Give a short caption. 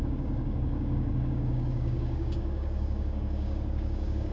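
Peterbilt 389 semi truck's diesel engine idling steadily, heard from inside the cab as a low, even rumble and hum.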